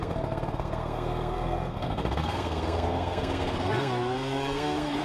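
Yamaha F1ZR's two-stroke single-cylinder engine running under way through a stainless CLD C1 aftermarket exhaust, with a raspy note. It revs up sharply about four seconds in, then drops back briefly right at the end.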